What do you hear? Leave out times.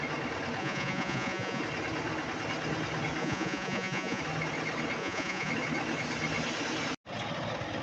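An engine running at a steady idle.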